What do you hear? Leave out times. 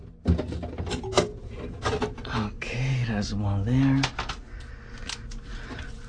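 Metal cover of a refrigerator's evaporator fan assembly knocking and clattering against the cabinet as it is lifted into place and lined up with its screw holes.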